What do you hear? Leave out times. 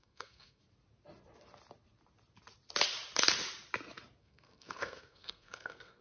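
Orange soft clay pulled from its plastic tub and squeezed and kneaded in the fingers: a run of sticky crackles, clicks and squishes.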